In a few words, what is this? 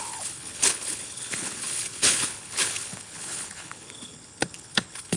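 digging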